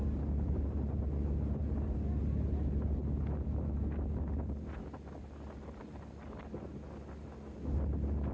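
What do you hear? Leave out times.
Small wooden boat's engine running steadily as the hull cuts through choppy water, with splashing spray.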